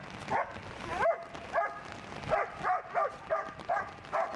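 Black German Shepherd barking rapidly and repeatedly, about two to three barks a second, while lunging on the leash: aggressive guard barking at a helper with a bite sleeve in protection work.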